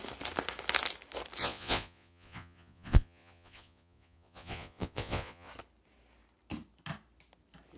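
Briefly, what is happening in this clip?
Cardboard box packaging being pulled open by hand: crinkling and tearing of tape and wrapping with scattered knocks.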